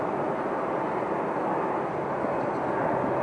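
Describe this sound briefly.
Steady rush of a taxiing Boeing C-17 Globemaster III's four turbofan engines at low taxi power, holding an even level throughout.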